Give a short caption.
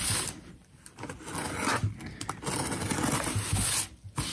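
Cardboard shipping box being torn open by hand: the slit seam and flaps ripping and scraping in several short bursts.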